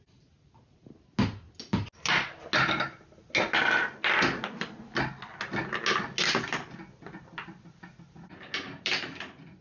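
Wooden blocks, dominoes and balls of a homemade chain-reaction machine clattering: a series of sharp, irregular wooden knocks and clacks that starts about a second in and thins out near the end.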